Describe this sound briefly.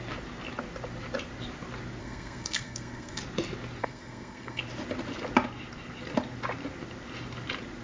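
Close-up eating sounds: a person biting into and chewing a breaded fried chicken finger and crinkle-cut fries.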